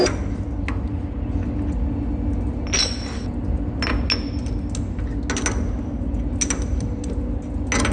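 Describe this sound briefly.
TM-26120G centre lathe turning down the outer diameter of a steel hollow bar.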